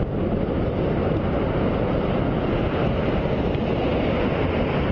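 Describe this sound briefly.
Steady wind buffeting the microphone of a bike-mounted camera while cycling at speed, a dense low rumble with no breaks.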